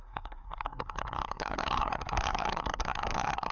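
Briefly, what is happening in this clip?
Wind rushing over a handlebar-mounted action camera and a BMX bike's tyres rolling over a dirt track, full of rattles and knocks from the bike.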